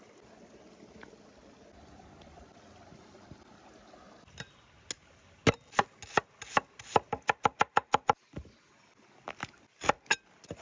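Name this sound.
knife chopping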